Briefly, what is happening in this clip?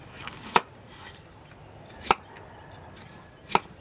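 A large kitchen knife cutting a peeled potato into chunks on a round wooden chopping board.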